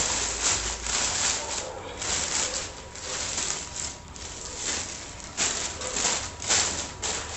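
Thin plastic carry bag rustling and crinkling in irregular bursts as hands work a woven palm-leaf basket out of it.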